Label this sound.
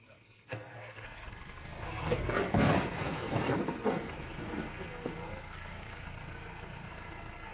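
engine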